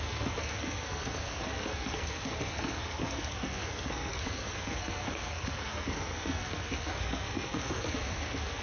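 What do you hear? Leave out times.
Steady rain falling on dense tree foliage: an even hiss with a few sharper drop ticks.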